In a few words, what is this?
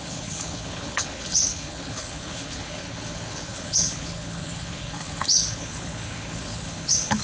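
bird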